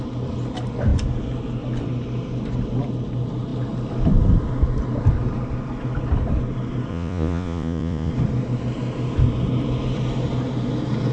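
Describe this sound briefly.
A motorboat's engine idling with a steady low hum.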